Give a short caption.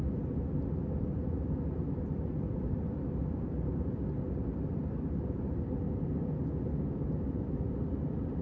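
Cabin noise inside an Airbus A319 with IAE V2500 engines: a steady, even low rumble of engines and airflow.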